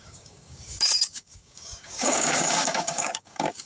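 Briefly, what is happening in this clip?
Metal hand tools clicking and clinking against a car's front disc-brake caliper and pad hardware during a brake pad change.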